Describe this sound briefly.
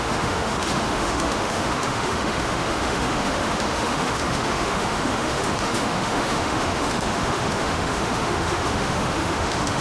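Steady rain falling, a dense even hiss with many individual drops ticking through it.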